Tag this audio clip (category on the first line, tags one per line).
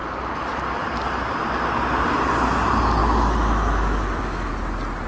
Sound effects > Vehicles
car
road